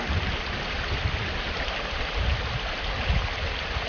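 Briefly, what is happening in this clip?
Gas camping stove burner running with a steady hiss, with wind buffeting the microphone in low gusts.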